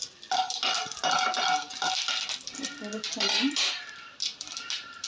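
A slotted spatula scraping and clattering against a non-stick kadai as dried red chillies and seeds are stirred while tempering in hot oil. It comes in quick, irregular scrapes and knocks with a ringing note, busiest in the first half.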